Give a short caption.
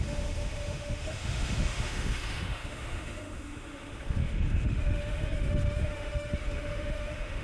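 DJI Phantom 3 Professional quadcopter's propellers running with a steady whine.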